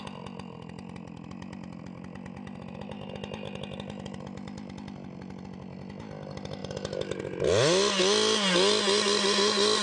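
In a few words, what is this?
chainsaw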